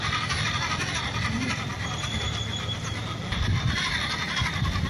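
Small DC motor, run off a 9-volt battery, spinning a plastic pencil sharpener with a pencil pressed into it: a faint, steady whir with a thin high whine and the scratchy grinding of the pencil being shaved. A few soft low knocks come in the second half.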